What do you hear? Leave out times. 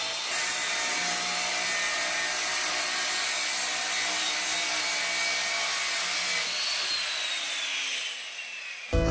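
Handheld electric circular saw running steadily as it rips along a long wooden panel.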